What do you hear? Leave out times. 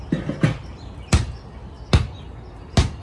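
A basketball dribbled on a concrete driveway.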